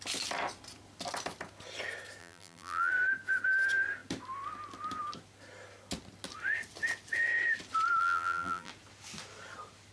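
A person whistling a slow tune, single held notes with small slides between them. Paper rustles early on, and two sharp knocks come about four and six seconds in.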